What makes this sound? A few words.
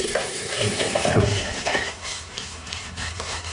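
shaving brush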